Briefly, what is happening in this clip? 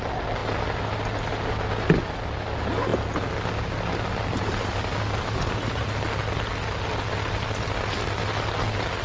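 Steady low hum under a continuous rushing noise, with a handful of sharp knocks and clicks as a tool bag and tools are handled on the condenser's sheet-metal top.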